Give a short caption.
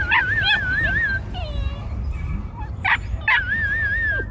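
A litter of New Zealand Huntaway puppies yipping and barking in quick, high-pitched bursts.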